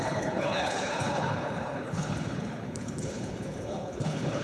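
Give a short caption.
Futsal game in an echoing sports hall: players' shouts and calls, with the ball knocking off feet and the wooden floor.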